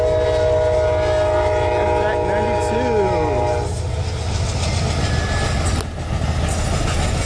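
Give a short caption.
Amtrak passenger train's multi-note horn at a grade crossing.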